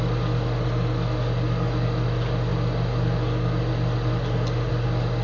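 Steady low hum with a faint hiss: room tone with no distinct event.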